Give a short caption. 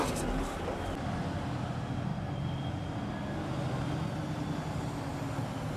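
Heavy diesel engines of farm machinery running under load, their pitch rising and falling as they rev.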